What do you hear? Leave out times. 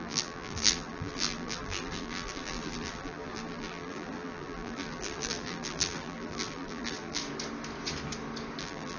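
A cat batting at and biting a wand toy with a plastic and feather end: irregular clicks, taps and rustles of the toy knocking about, over a steady low hum.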